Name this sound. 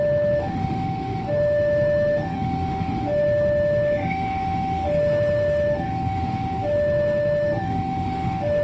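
level crossing alarm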